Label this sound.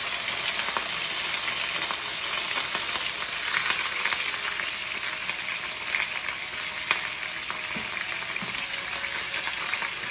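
frying chicken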